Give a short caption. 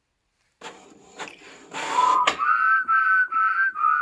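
Canon inkjet printer feeding and printing a sheet, its mechanism clattering in two spells with a brief pause between.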